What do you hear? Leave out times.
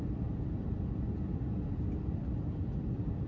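Steady cabin noise of an Airbus A319 on approach, heard from a window seat beside the wing: a deep, even rumble of airflow and its IAE V2500 turbofan engines at approach power.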